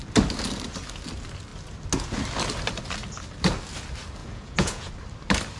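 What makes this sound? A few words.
machete chopping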